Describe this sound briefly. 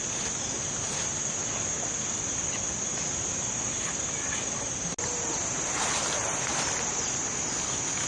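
Insects chirring outdoors in a steady, high-pitched drone.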